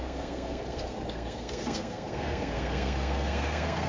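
MAN KAT off-road truck's diesel engine, heard from inside the cab, running at low speed and then growing louder about halfway through as the truck pulls away.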